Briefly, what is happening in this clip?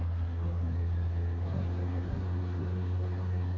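Side-by-side utility vehicle's engine droning steadily, heard inside its cab with tyre and road noise.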